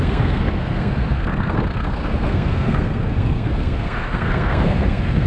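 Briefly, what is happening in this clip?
Wind buffeting an action camera's microphone: a steady rushing noise, heaviest in the low end, with small gusty swells.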